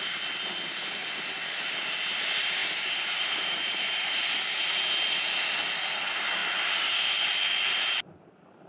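Cessna Citation Excel business jet taxiing, its twin Pratt & Whitney Canada PW545-series turbofans giving a steady high whine over a rushing hiss that grows louder as it passes. The sound cuts off abruptly near the end.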